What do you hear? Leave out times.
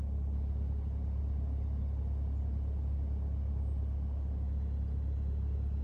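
Cessna 172 Skyhawk's piston engine and propeller running at low taxi power as the plane taxis, a steady, loud, low drone heard inside the cabin.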